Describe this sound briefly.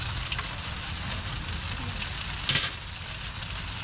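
Garlic chive cakes sizzling steadily as they fry in shallow oil on a large flat round griddle, over a low rumble.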